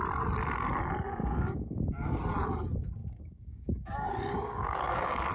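Dromedary camels mating: the couched female bellows in three long, loud calls, the first and last each well over a second, a shorter one between. She cries out as the male mounts her.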